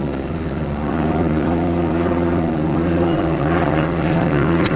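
Steady engine hum of a light propeller spotter plane overhead, growing slightly louder toward the end.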